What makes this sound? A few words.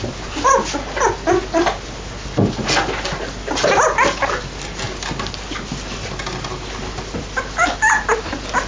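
puppy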